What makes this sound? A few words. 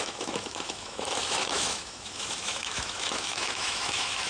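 plastic bag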